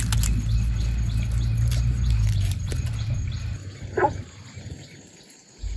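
Rural outdoor ambience: a steady low rumble that stops about three and a half seconds in, and a single short animal call that falls in pitch just after it.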